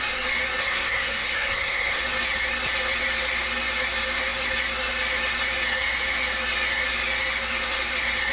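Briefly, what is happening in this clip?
Turin SD40 single-dose coffee grinder running, its burrs grinding a dose of espresso beans with a steady whirring grind.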